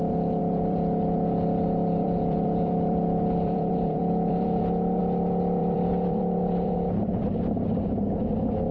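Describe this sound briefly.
Motorcycle engine running at a steady cruising speed while riding, with a rumble underneath.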